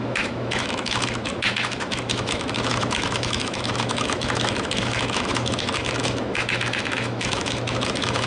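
Fast, continuous typing on a Das Keyboard Model S Professional mechanical keyboard with clicky key switches: a dense clatter of keystrokes with no pauses.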